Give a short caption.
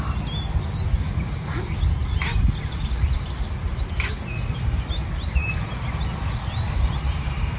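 Wind noise on the microphone, a low fluctuating rumble, with scattered short bird chirps in the background.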